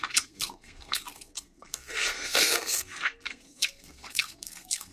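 Close-miked eating of cooked red snow crab: wet chewing and biting with sharp crackles, and a longer slurp a little past two seconds in.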